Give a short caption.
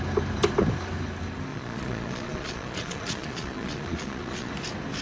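Scattered metallic clicks and clinks of hand tools, a ratchet and torque wrench working on a motorcycle's front axle fasteners.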